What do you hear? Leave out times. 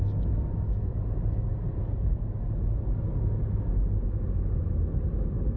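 Steady low road rumble inside a car cruising on a motorway: tyre and engine noise with no change in speed.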